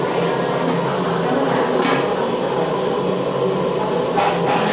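A cooking utensil knocks once sharply against cookware about two seconds in, with a few lighter clinks near the end, over a steady background hiss.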